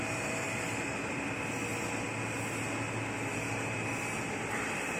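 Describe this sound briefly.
XHD-2600mm EVA cast film line running: a steady industrial machine hum and whirr with several constant tones over a broad hiss.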